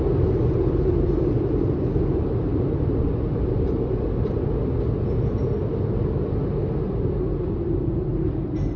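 Steady rumble of an automatic tunnel car wash's machinery running, heard from inside the car's cabin.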